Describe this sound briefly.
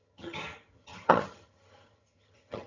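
A metal shaker of icing sugar shaken a few times to dust a cutting board, a short dry rattle each time.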